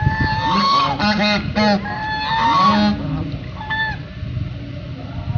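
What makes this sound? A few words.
goose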